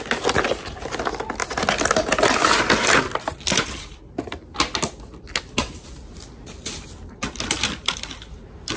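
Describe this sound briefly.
Cardboard box and plastic packaging of a new tripod being opened and handled.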